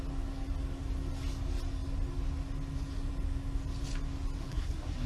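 Steady low rumbling noise with a constant hum running through it and a few faint hissing swishes.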